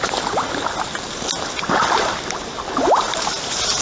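Dry reed stems rustling and brushing as someone pushes through a reed bed, with a sharp snap about one and a half seconds in and a short rising squeak about three seconds in.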